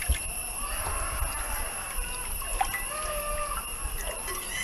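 Hands swishing and rubbing garlic cloves in a large pot of water, with short hen clucks in the background and a steady high whine.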